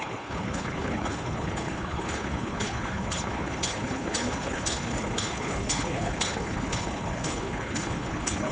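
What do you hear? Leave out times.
South Shore Line electric commuter train approaching slowly.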